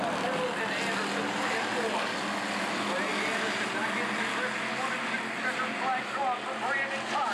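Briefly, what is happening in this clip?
Dirt-track hobby stock race cars running on the final lap, their engines a steady drone, under the talk and calls of spectators close by.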